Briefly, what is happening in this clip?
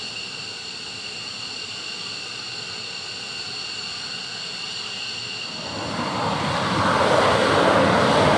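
F-15DJ Eagle's twin turbofan engines: a steady whine with several held high tones while taxiing.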